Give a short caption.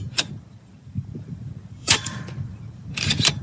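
A single moderated shot from a .22 PCP air rifle.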